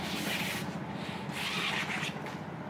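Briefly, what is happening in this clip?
Black cloth rod sleeve rubbing and swishing in four strokes as a 7 ft Lucana Black Mamba baitcasting rod is drawn out of it, with a couple of light knocks.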